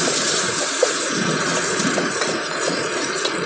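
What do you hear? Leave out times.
Sliced onions and spices sizzling in oil in a small steel camping pot.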